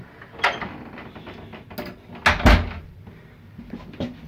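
A door being opened and shut: a click of the latch, then a loud thump about two and a half seconds in, and lighter clicks near the end.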